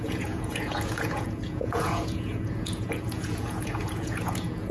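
Wooden spoon stirring beaten eggs into a wet mixture of soaked dried fruit in a pan: faint wet squelching with soft scrapes and ticks, and one slightly louder click about two seconds in.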